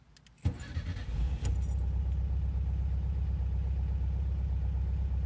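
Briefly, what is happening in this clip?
1971 Volkswagen Super Beetle's air-cooled flat-four engine being started with the key: faint key clicks.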